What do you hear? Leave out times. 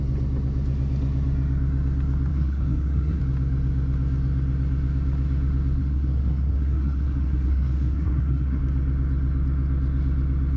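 2017 Ford Mustang's 5.0 L V8 idling steadily, heard from inside the cabin.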